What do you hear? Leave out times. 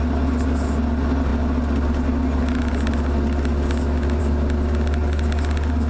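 Volvo 245 with a 3-inch exhaust from the Y-pipe back, heard from inside the cabin while cruising: a steady low engine and exhaust drone mixed with road noise. The car's cabin noise partly covers the exhaust.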